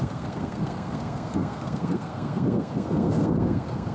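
Wind rumbling on the camera microphone, with irregular low thumps that grow louder toward the end.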